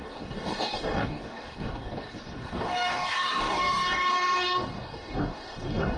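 Indian Railways express train running at speed: steady wheel-on-rail rumble with a few clacks over the rail joints. About three seconds in, a train horn sounds one steady, multi-toned blast lasting about two seconds.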